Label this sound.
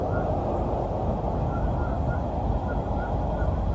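bird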